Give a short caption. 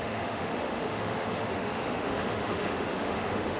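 Passenger train rolling slowly around a curve, its steel wheels squealing against the rail in steady high tones over a rumble that grows louder as the cars come past.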